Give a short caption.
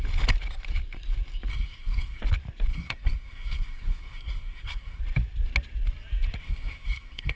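Irregular rumbling wind and movement noise on a head-mounted action camera as the wearer moves about.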